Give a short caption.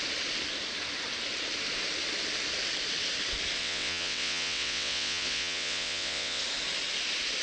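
Waterfall pouring into its plunge pool: a steady, even rush of falling water.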